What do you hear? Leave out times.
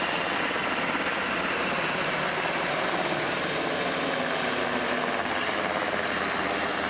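UH-60 Black Hawk helicopter flying overhead and circling, its main rotor and twin turbine engines running loud and steady.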